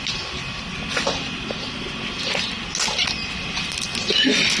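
Young bamboo shoots snapped off by hand at the base of a clump: a string of sharp popping snaps, about eight, the loudest a fuller crack near the end, with some rustling of dry sheaths and leaves.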